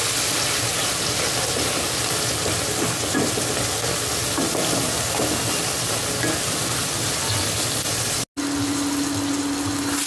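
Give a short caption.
Elephant ear (taro) stems sizzling as they fry in a non-stick kadai, with a spatula stirring them and knocking and scraping against the pan in scattered clicks.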